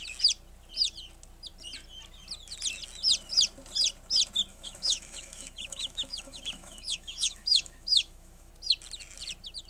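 A brood of buff Silkie chicks peeping: many short, high-pitched peeps overlapping, several a second, with brief lulls.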